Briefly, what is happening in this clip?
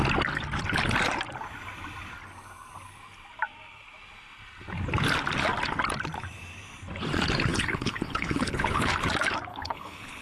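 Scuba regulator exhaust bubbles heard underwater.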